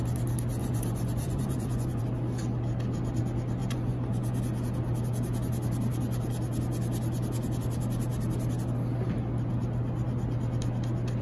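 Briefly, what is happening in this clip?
Wax crayon rubbed back and forth on paper, colouring in a large area with continuous scratchy strokes, over a steady low hum.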